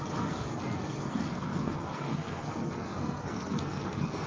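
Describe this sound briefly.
Steady outdoor city ambience: a constant hum of road traffic with distant voices mixed in.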